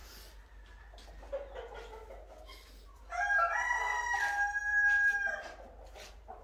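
A rooster crows once, a long call of a little over two seconds starting about three seconds in, with fainter short calls from the birds before it.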